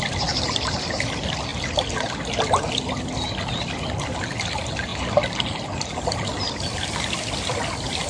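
Small shallow stream trickling and babbling over stones, steady throughout, with a low rumble underneath.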